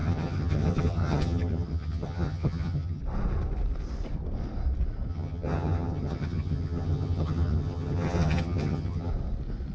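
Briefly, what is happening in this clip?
Mountain bike descending a rough dirt trail at speed: wind buffeting the camera microphone, tyres rolling over dirt and stones, and frequent knocks and rattles from the bike over bumps.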